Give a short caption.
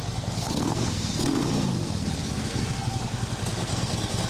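2015 Harley-Davidson Ultra Limited Low's 103 cubic-inch V-twin with liquid-cooled heads, idling through Vance & Hines slip-on mufflers.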